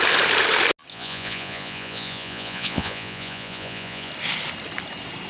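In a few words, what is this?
ambient noise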